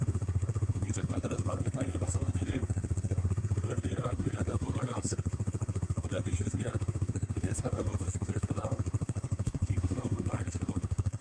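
Fourcraft 250 ATV engine idling steadily through its muffler with the restrictor screen removed, a fast even exhaust pulse. It cuts off suddenly near the end.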